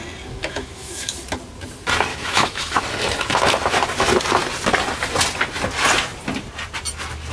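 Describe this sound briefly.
Hand-cranked egg-beater drill boring into cherry wood.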